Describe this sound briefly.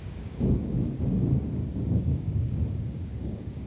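Thunder from a passing thunderstorm.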